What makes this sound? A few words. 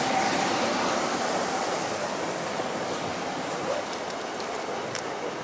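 electric train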